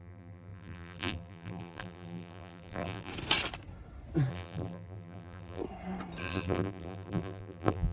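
Metal clinks and knocks of hand tools and brake parts being handled during a brake pad change, with one short ringing clang about six seconds in.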